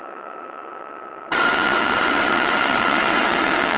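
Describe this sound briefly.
F-35B Lightning II jets taxiing, their Pratt & Whitney F135 turbofans giving a steady high whine over a rushing noise that slowly grows louder.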